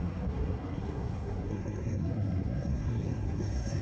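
NJ Transit passenger coaches rolling past the platform with a steady low rumble. From about one and a half seconds in, a high thin wheel squeal joins it.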